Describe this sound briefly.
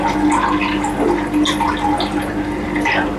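Water trickling in a thin stream from a small jug into a bowl of flour, over a steady low hum.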